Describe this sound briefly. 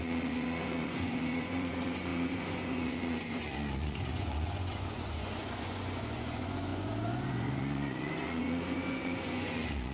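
Steiner 430 tractor engine running hard while its front Ventrac flail mower cuts tall weeds and brush.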